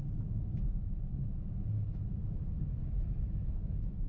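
A road vehicle driving, with a steady low rumble of engine and road noise.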